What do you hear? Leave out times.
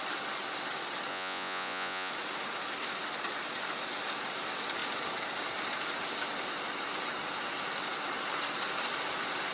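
Kubota tractor engine running steadily as it puddles a flooded rice paddy with a rear harrow, growing gradually louder as the tractor approaches.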